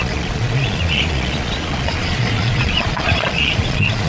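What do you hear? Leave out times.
Ducklings peeping in many short, repeated high chirps, with a few sharp clinks of a metal ladle against a wok.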